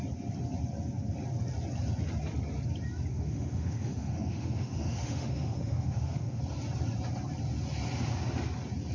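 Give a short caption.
Steady low rumble of wind and choppy water around a small fishing boat.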